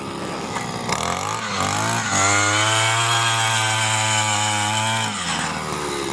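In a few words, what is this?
earth auger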